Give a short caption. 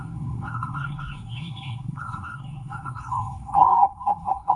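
Zebra dove (perkutut) calling.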